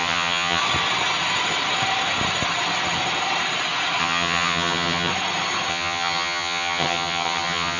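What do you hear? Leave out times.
Band sawmill machinery running steadily with a constant mechanical noise.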